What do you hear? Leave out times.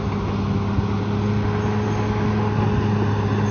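Caterpillar D6R XL bulldozer's diesel engine running steadily under load as the dozer pushes earth.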